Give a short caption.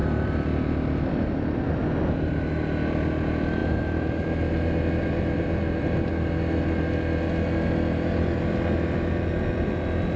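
2019 Yamaha Grizzly 700 EPS ATV's single-cylinder four-stroke engine running steadily under way on a trail.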